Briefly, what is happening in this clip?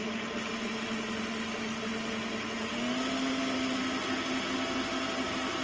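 Electric stand mixer running its wire balloon whisk through raw eggs to foam them. The motor's whine steps up in pitch and grows louder several times as the speed is turned up.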